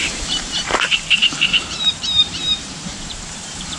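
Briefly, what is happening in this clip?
Small birds chirping in short, quick high notes with a brief trill, over faint outdoor background.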